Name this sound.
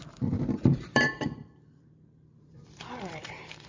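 plastic bag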